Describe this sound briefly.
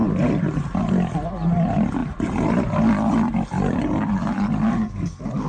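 A lion and a tiger fighting, roaring and growling at each other loudly and continuously, the calls overlapping one after another.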